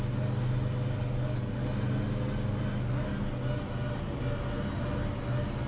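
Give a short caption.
Valtra N 121 tractor's diesel engine running steadily under load, heard from inside the cab while mowing.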